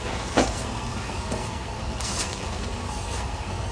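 Hive tool and wooden hive parts handled at an open beehive: one sharp knock about half a second in and a brief rustle around two seconds in, over a steady low rumble.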